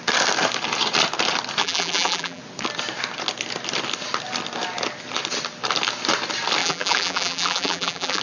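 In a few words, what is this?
paper bag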